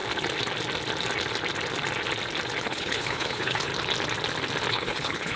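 A braise of canned saury and green-onion kimchi in thick red sauce simmering in the pan: a steady sizzle with a stream of small bubbling pops.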